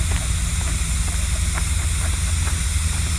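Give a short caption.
Steady high-pitched drone of an insect chorus, with a low rumble on the microphone and faint irregular ticks throughout.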